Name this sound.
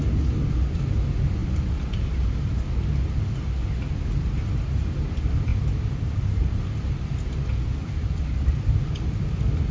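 thunder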